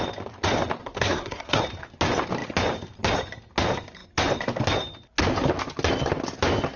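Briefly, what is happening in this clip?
A hammer smashing a plastic KerPlunk toy.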